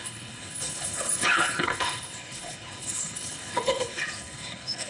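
Rottweiler puppy pouncing after a collar chain on a tiled floor: a loud burst of clattering from the chain and her claws about one and a half seconds in, then a few short whimpers.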